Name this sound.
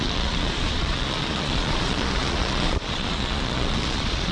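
rapids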